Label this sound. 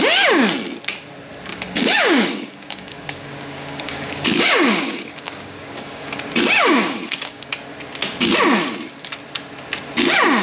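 air ratchet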